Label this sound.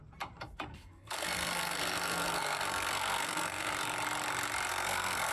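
impact wrench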